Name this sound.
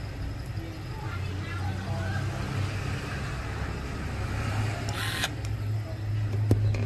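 electric screwdriver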